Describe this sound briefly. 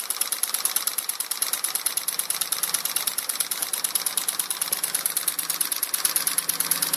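Homemade drink-can Stirling engine running on a small flame, its crank and linkage giving a rapid, even mechanical clatter as the flywheel spins.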